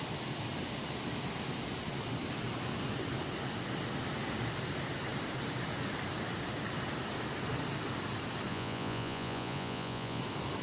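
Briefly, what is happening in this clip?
Steady rush of a rocky jungle stream cascading between boulders at a waterfall.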